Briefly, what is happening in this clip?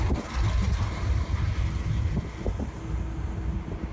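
Moving bus heard from inside the cabin: a low engine and road rumble with rattles and a few knocks.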